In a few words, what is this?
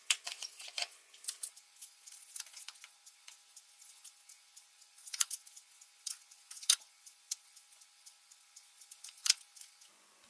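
spoon and bowl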